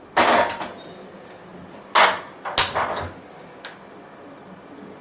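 Stainless-steel steamer pot and lid set down on a gas stove's burner grate: a metallic clatter about half a second in, a loud clunk about two seconds in with two smaller knocks right after, then a faint click as the burner knob is turned.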